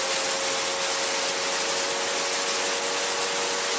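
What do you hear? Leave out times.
Honda RS150's single-cylinder four-stroke engine held at high revs at road speed, its pitch creeping slowly upward.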